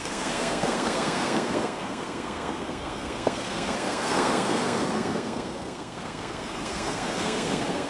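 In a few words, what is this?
ocean waves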